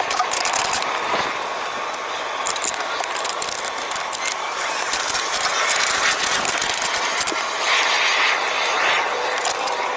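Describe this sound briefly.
Snow and ice crunching and scraping: a steady crackle made of many small clicks, with no break in it.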